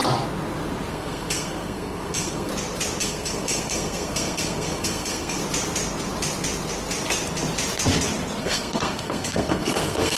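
Fingertips rubbing and stroking across skin in a forehead massage, soft rustling picked up close by a wireless microphone worn on the masseur's wrist. Near the end the rubbing gives way to a run of knocks and thumps as the hands move off, the loudest a little before the end.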